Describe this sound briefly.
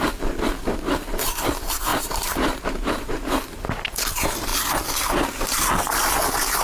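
Freezer frost being chewed close to the microphone: a quick, steady run of crisp crunches.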